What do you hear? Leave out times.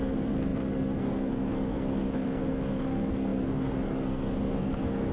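Sea-Doo GTX 170 personal watercraft's three-cylinder Rotax engine running steadily under way, over a steady rushing noise.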